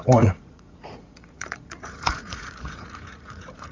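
A man's short two-part exclamation, falling in pitch, then scattered light clicks and rattles of a fishing rod and reel being handled in a small boat.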